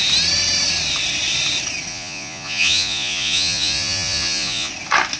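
Toy RC helicopter's small electric motors and rotor whirring with a high whine whose pitch wavers up and down; the sound eases off about halfway through and picks up again, with a brief knock near the end.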